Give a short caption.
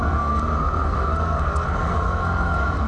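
Wingless sprint car engines racing on a dirt oval: a loud continuous engine drone whose pitch wavers up and down over a heavy low rumble.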